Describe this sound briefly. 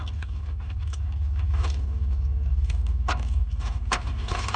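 A person chewing food close to the microphone.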